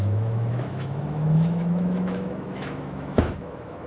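Hot tub cover being pulled back and folded over, with a single sharp knock a little over three seconds in as it drops into place. Under it runs a low hum that rises in pitch during the first two seconds.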